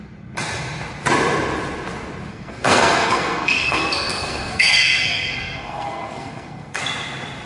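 Badminton rally: rackets striking the shuttlecock roughly once a second, each hit a sharp crack with an echoing tail in the hall. Short high squeaks come in between two of the hits.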